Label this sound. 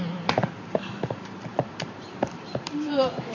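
footsteps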